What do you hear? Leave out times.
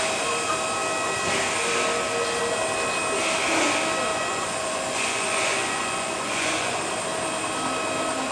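Aircraft engine running steadily on the apron: a constant whine made of several fixed tones over a rushing hiss.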